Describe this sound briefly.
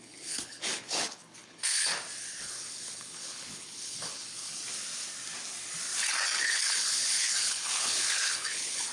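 A brush scrubbing wet cement slip into drying cracks on a cement surface, with clinks against a metal pail.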